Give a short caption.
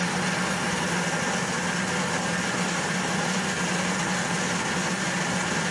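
6LN-120 rice huller and milling machine running steadily while milling rice: a loud, even machine noise with a steady hum.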